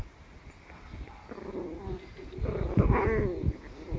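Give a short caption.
Ten-week-old Chihuahua puppies play-growling and whining as they wrestle, in several short wavering bouts.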